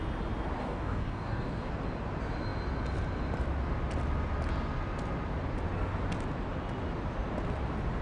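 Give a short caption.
Steady road traffic noise.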